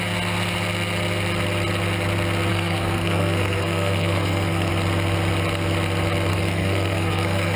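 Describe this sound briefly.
Aerochute powered-parachute microlight's engine and propeller running steadily in cruise flight, heard from the pilot's seat over a constant hiss of rushing air.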